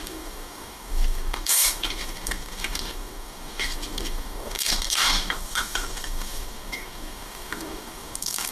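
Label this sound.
pouring drink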